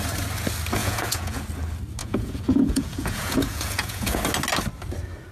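Scattered clinks and knocks of hands and a metal wrench being fished out from among hoses in a car's engine bay, over a steady low hum that fades near the end.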